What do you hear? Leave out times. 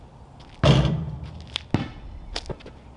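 Basketball bouncing on a concrete driveway in a string of sharp single thuds.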